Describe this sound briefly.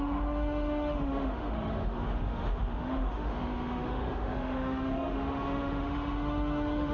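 Honda roadster's engine pulling at high revs on a fast lap, heard from the open cockpit over wind and road noise. The note holds high for long stretches, sags briefly several times where the driver lifts or shifts for a corner, and climbs again.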